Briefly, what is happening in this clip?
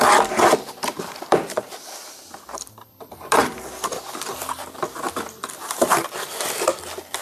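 Cardboard box being opened by hand: a run of scraping and tearing noises with sharp cracks, in several loud bursts as the flaps are worked loose and pulled apart.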